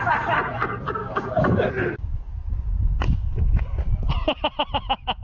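Loud excited voices, then, after a cut, a low outdoor rumble with a few sharp clicks and a quick run of laughter near the end.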